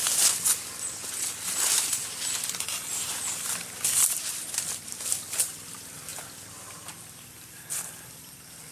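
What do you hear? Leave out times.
Footsteps and rustling of plants and dry stalks brushing past a handheld camera, with irregular clicks and scuffs over a faint steady low hum.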